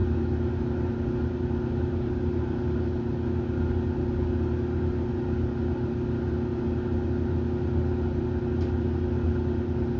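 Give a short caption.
Steady electrical or machine hum: a low drone with a buzzing tone held at an even level, unchanging throughout.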